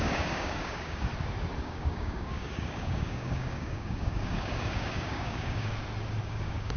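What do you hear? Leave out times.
Ocean surf washing up a sandy beach, swelling louder and easing off as waves come in, with wind rumbling on the microphone.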